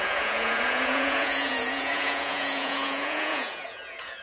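Electric mitre saw running with a steady motor whine and cutting through a piece of wood for about two seconds. A little after halfway it is switched off, and the whine falls away as the blade spins down.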